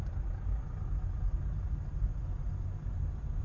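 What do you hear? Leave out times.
Inside a Škoda car's cabin while driving slowly: a steady low rumble of engine and road noise.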